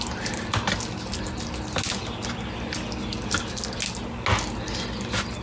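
Plastic slotted spatula spreading and levelling a creamy chicken-and-vegetable mixture in a disposable aluminium foil pan: quiet, with a handful of sharp clicks and taps against the foil, the loudest about three-quarters of the way through.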